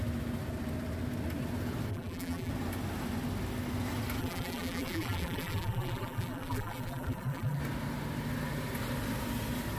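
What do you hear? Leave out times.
Motorcycle tricycle engine running with a steady hum while on the move, heard from inside its sidecar, over road and street-traffic noise.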